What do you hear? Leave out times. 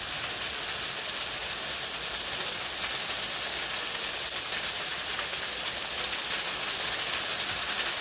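Hail pelting a wooden deck, its railing and the shingle roof beside it: a dense, steady hiss of countless small impacts that doesn't let up.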